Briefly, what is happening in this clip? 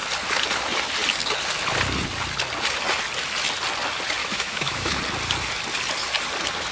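Shallow river rushing steadily over a rocky bed as American bison wade through it.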